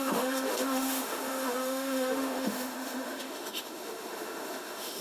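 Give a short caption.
Swarm of Saskatraz honeybees buzzing around an open hive, a steady low hum.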